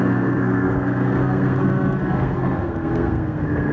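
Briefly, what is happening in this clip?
Ski-Doo Summit 600 Sport snowmobile's two-stroke engine running under load through deep snow, mostly at a steady pitch.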